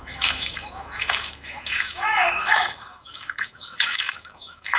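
Metal spoon stirring and turning chopped green jackfruit with ground spices in a steel bowl: irregular wet squishing with sharp scraping clicks of spoon against the bowl.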